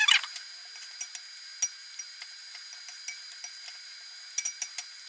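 A metal spoon stirring soaked tortilla pieces in a creamy dressing in a glass bowl. Light clicks of the spoon against the glass run through it, with two short bursts of squeaky scraping and wet mixing, one at the start and one near the end.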